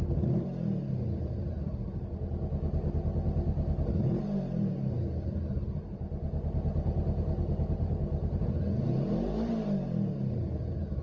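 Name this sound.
motorcycle exhaust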